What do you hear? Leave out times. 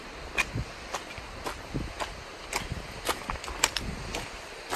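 Wind buffeting the microphone.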